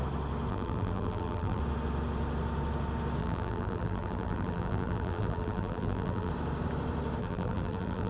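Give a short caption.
Diesel engine of a moving double-deck bus running steadily, heard from the back seat inside the bus, with tyre and road noise.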